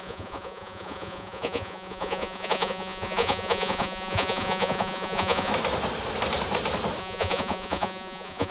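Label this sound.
train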